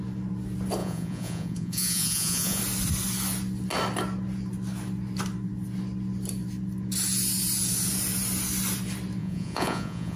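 WD-40 aerosol can spraying a cleaned roller chain: two hissing bursts of nearly two seconds each, a few seconds apart, putting a light protective oil on the chain. Sharp clicks and knocks from handling come between, the loudest just after the first burst, over a steady low hum.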